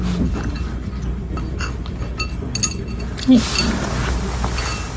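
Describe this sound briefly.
A cat eating from a ceramic bowl, chewing and crunching, with light clinks of fingers and food against the bowl. There are a few sharper knocks.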